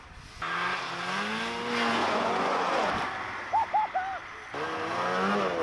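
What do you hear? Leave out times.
Snowmobile engines revving up and down as sleds ride past on the snow.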